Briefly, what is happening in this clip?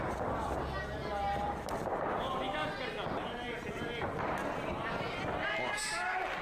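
Men's voices shouting and calling out over arena background noise, with a few short sharp smacks.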